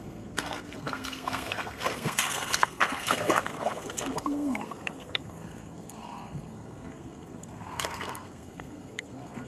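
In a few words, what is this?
water splash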